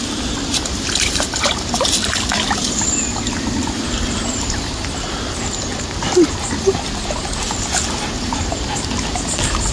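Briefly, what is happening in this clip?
Small terriers wading in a shallow, muddy creek pool: faint water sloshing and soft splashes.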